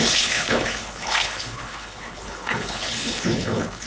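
Wooden spoon stirring chicken pieces through a simmering yogurt gravy in a karahi, wet squelching and sizzling in uneven strokes, with one sharp click a little past the middle.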